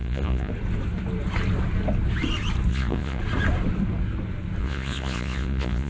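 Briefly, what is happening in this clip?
Steady low hum of the boat's idling outboard motor with wind on the microphone, and short intermittent bursts of whirring as a fishing reel is cranked to bring up a heavy hooked fish.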